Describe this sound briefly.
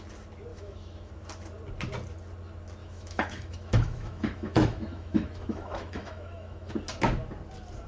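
Scattered sharp taps and clicks of handling at a desk, a dozen or so spread unevenly, over a low steady electrical hum.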